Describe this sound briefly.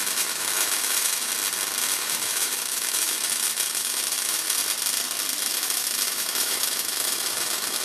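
MIG welding arc on steel.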